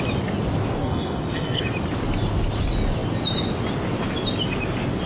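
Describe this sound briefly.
Small forest birds chirping again and again in short, high notes.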